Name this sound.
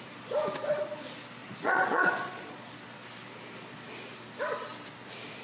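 dog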